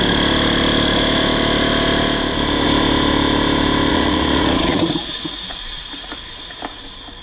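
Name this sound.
air compressor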